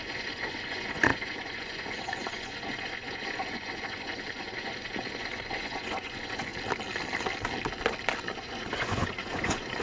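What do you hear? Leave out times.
Scattered sharp knocks and rustles of cardboard and packing as an Arctic fox noses and bumps into a box stuffed with shredded packing.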